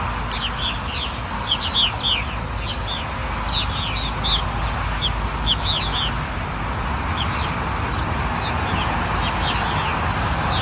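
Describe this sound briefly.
Purple martins calling around a martin house.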